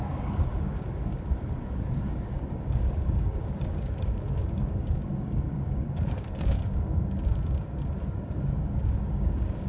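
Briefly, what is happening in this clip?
Road noise inside a moving car's cabin: a steady low rumble of engine and tyres.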